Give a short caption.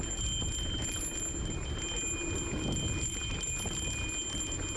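Mountain bike riding down a rough, rocky dirt trail: tyres rolling over dirt and stones, the bike rattling and knocking over bumps, under a steady rumble of rushing air.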